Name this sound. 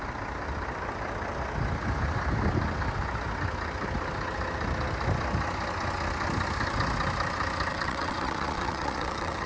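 truck engine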